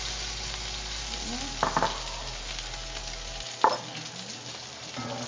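Hot oil sizzling steadily in a skillet after pan-roasting sablefish, with a couple of short clinks of a metal utensil about one and a half and three and a half seconds in.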